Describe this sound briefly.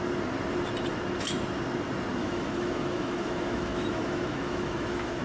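Steady mechanical hum of workshop background noise with a constant low tone.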